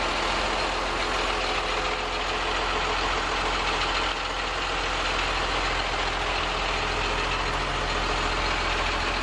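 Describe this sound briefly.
1996 Ford F800 dump truck engine idling steadily.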